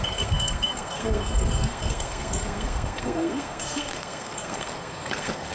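Small bell on a search dog's collar tinkling faintly on and off as the dog moves, with a low wind rumble on the microphone in the first couple of seconds.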